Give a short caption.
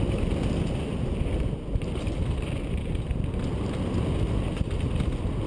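Steady rush of wind on a helmet-mounted action camera's microphone, mixed with tyres rolling over dirt and loose rock as a mountain bike descends a downhill trail at speed.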